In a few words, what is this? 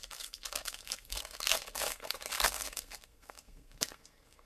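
pack wrapper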